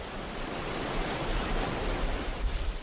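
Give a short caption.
Ocean surf.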